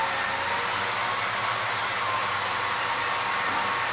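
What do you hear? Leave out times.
Motors of a homemade multi-axis motion-control camera rig running as the camera moves to its next position.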